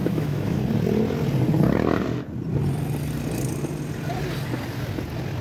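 Motor vehicle engine running nearby with street traffic, a steady low hum that swells briefly about two seconds in.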